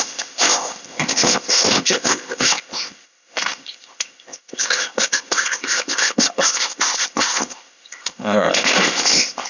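Pen scratching on a cardboard box in short, quick strokes from about four and a half seconds in to nearly eight, after a run of short scuffs as the box is handled.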